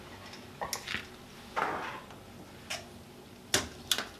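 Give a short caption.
Metal mesh strainer knocking and scraping against the rim and sides of a stainless steel stockpot as blanched greens are scooped out of the hot water: a scatter of light clinks and knocks.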